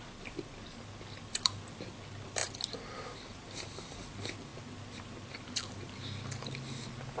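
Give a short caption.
A man chewing a mouthful of German sausage in a bun with peppers and onions, close to the microphone: faint chewing with scattered sharp mouth clicks, over a low steady hum.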